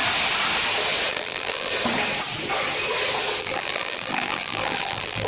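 Vertical form-fill-seal packaging machine running with a steady, loud hiss and a few faint knocks.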